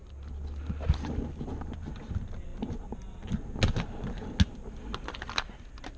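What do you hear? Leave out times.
Airsoft guns firing single shots.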